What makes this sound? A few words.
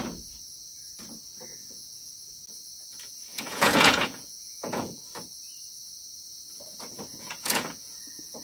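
hammer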